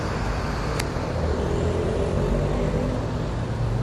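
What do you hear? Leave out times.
City street traffic noise.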